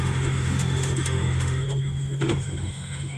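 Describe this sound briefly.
Caterpillar E70B excavator's diesel engine running steadily as the machine digs mud, with a few sharp knocks.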